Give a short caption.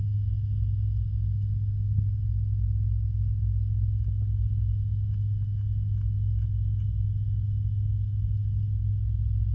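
Steady low hum and rumble heard underwater in a backyard fish pond, typical of the pond's pump and filtration running, with faint steady high-pitched whines over it.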